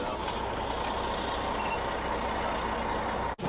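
Fire engine's engine and road noise heard from inside the cab while driving, a steady even rumble, broken by a sudden brief dropout a little past three seconds in.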